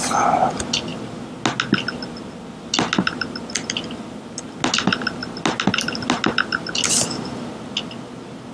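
Computer mouse buttons clicking: a string of sharp clicks, several in quick pairs, bunched in the middle.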